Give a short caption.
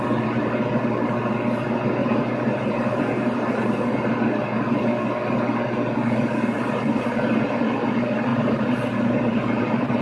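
Receiver static from a 27 MHz CB/11-meter radio's speaker: a steady, muffled hiss of band noise with no stations coming through as the dial is tuned up the band. The band is dead.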